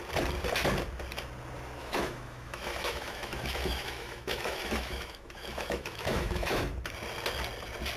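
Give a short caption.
Turret lathe's turret head and slide being worked back and forth by hand: irregular metal clunks, clicks and scraping.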